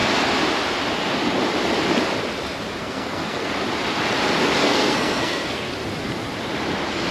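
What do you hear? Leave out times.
Sea surf: waves breaking and washing up a sandy shore.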